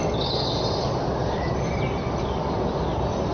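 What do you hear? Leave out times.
Outdoor ambience: small birds chirping in quick, high, rapidly pulsed trills again and again over a faint steady background noise.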